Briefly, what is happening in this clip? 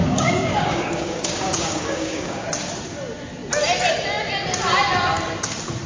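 Long jump rope turned by two turners, slapping the wooden gym floor in a steady run of sharp slaps.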